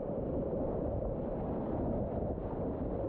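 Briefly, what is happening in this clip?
Rushing whitewater of a river rapid, heard from a kayak heading into it.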